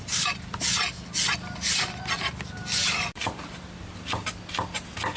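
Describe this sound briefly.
Cut vegetables being handled in plastic bowls and baskets: scattered light clicks and taps.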